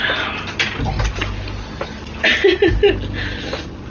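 People slurping and chewing spicy instant noodles, with a cluster of short, loud slurps about two and a half seconds in.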